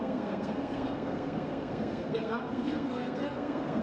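A woman speaking into a microphone over a public-address system in a reverberant hall, with steady background noise underneath.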